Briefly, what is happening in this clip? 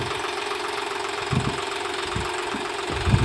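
Tractor engine running as its front loader lifts a clamped stack of concrete paver blocks.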